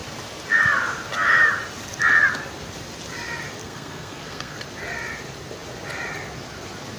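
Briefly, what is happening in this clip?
Crows cawing.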